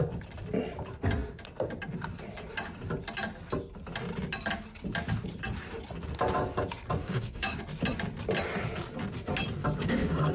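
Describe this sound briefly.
Irregular clicking and scraping as a gloved hand works a plastic slip-joint fitting onto the brass tee of a tub drain assembly, the parts knocking and rubbing against each other and the surrounding wood.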